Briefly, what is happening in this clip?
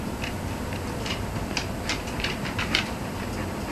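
A large dog's claws clicking irregularly on a wooden floor as it moves about restlessly, over a steady low background noise.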